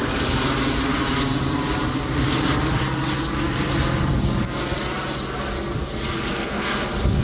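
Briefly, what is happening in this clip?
Helicopter passing overhead: a steady drone of rotor and engine whose sound slowly shifts as it moves across the sky.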